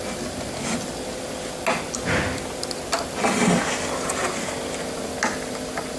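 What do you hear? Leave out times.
Irregular small clicks and knocks of a screwdriver working the clamp screws of a jaw-type shaft coupler that joins a stepper motor to a ball screw, with metal parts handled and a screwdriver set down on a wooden bench.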